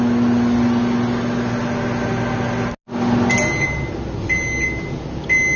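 Microwave oven running with a steady low hum. After a brief dropout about halfway, the hum stops and three short beeps about a second apart signal the end of the cycle. This oven runs but does not heat the food.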